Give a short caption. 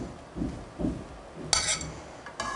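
Metal tongs lifting cooked chicken breasts out of a frying pan into a ceramic bowl.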